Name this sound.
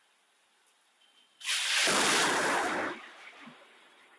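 thunder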